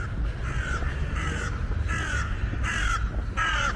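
A crow cawing repeatedly: about five calls, a little under a second apart.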